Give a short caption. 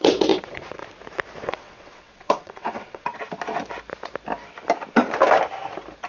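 Vacuum cleaner switched off.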